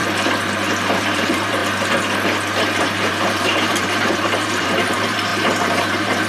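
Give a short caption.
Hotpoint front-loading washing machine tumbling a wet load, water sloshing in the drum over a steady motor hum.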